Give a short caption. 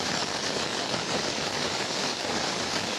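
Heavy rain falling steadily on a paved street, roofs and trees: a loud, even hiss that does not let up.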